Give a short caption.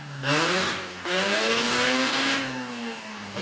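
Freshly rebuilt rotary engine running on a test stand on an untuned, problem Carter carburetor.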